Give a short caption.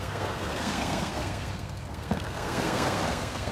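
Small waves breaking and washing up a pebbly shoreline.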